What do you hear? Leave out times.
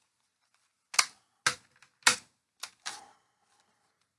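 Scattered key taps on a computer keyboard.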